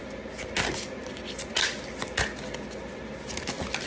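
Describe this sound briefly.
Tarot cards being handled and laid down: about five sharp clicks and taps, irregularly spaced, against a quiet room.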